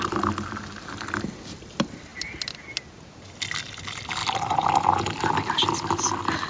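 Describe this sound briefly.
Hot water poured from a stainless steel camp kettle into a metal tumbler of instant coffee.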